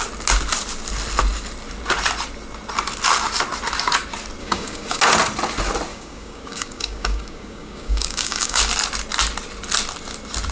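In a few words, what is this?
card pack wrapper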